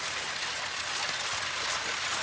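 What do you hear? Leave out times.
Horse-drawn carriage rolling over gravel: a steady crunch of wheels with hoofbeats.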